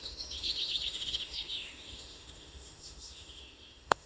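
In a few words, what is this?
golf putt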